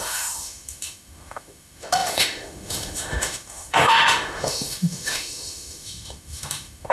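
Hands handling a tarot card deck on a wooden tabletop: cards shifting and being squared and set down, in scattered soft sounds with one louder sharp sound about three and a half seconds in.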